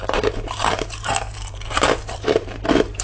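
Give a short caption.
Hard ice being bitten and chewed: an irregular run of sharp crunches.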